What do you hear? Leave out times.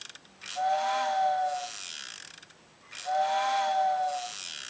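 Vintage TYCO HO model-railroad steam-whistle unit.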